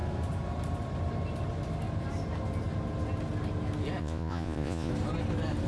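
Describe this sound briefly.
Scania OmniCity single-deck bus heard from a passenger seat while under way: steady diesel engine rumble and road noise.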